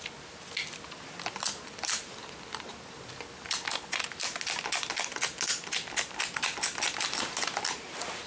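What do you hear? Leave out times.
Dust-removal sticker dabbed again and again on a phone's glass screen, each touch lifting off with a sharp little click.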